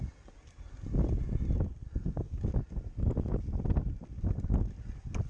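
Wind buffeting the microphone as a Cube Stereo Hybrid 160 electric full-suspension mountain bike rolls down rough dirt singletrack. The rumble comes in uneven gusts, with scattered rattles and knocks from the bike over the ground, and eases briefly about half a second in.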